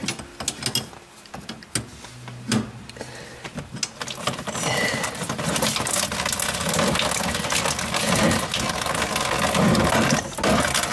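Hands working the hot-water shut-off valve and braided supply hose under a kitchen sink: scattered clicks, rattles and knocks, with a couple of louder knocks near the end.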